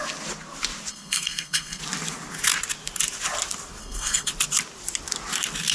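Small whittling knife shaving a wooden peg by hand: a series of short, irregular scraping cuts of the blade through the wood.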